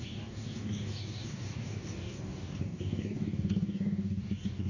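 A vehicle engine running close by, swelling and pulsing from about two and a half seconds in, with small caged songbirds chirping throughout.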